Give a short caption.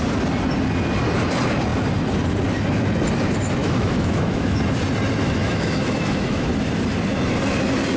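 Freight train cars rolling past on the rails: a steady loud rumble and clatter of wheels over the track, with scattered faint high wheel squeaks.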